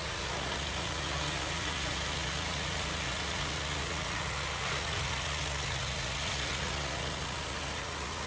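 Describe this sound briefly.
Vermeer walk-behind stump grinder running steadily as its cutter wheel grinds into a stump, the engine note wavering a little as the load comes and goes.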